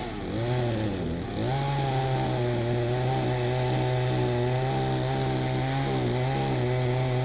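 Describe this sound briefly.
Two-stroke chainsaw running at high revs while cutting into a tree trunk for felling.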